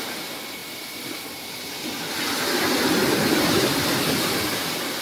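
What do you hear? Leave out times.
Ocean waves breaking on a sandy beach.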